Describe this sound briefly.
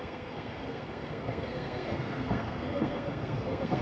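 Bahauddin Zakaria Express passenger train running on the rails: a steady rumble.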